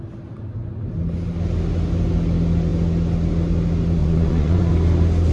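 WashWorld Razor touchless car wash machinery heard from inside the car's cabin while coloured foam covers the windows. A steady low hum comes in about a second in and slowly grows louder, over a hiss of spray.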